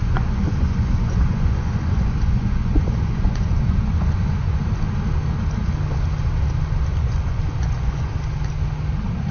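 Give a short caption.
Wind buffeting the camera's microphone, giving a steady low rumble, with a few faint clicks over it.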